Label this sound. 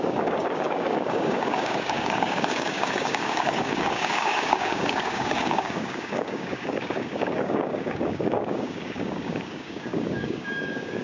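diesel engine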